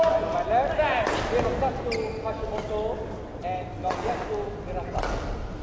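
Badminton rally: four sharp racket strikes on the shuttlecock at uneven gaps of one to three seconds, with shoes squeaking on the court floor between shots.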